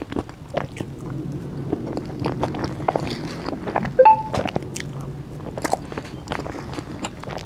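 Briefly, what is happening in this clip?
Close-miked eating of a milk-brick cake topped with crushed chocolate cookie crumbs: bites, chewing and crunching with many small wet clicks.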